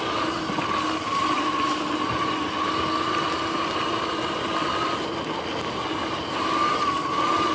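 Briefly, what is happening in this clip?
Sur-Ron X electric dirt bike's motor and drivetrain whining under way over grass, over a rush of wind and tyre noise.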